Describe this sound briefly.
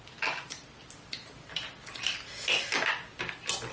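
Snow crab leg shells being snapped and cracked apart by hand, with handling of shell pieces on a tray: irregular sharp cracks and clicks.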